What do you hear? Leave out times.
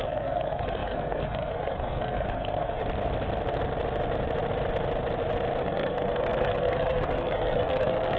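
Motorcycle engine running at a steady cruise, heard from a bike-mounted camera, over constant wind and road noise.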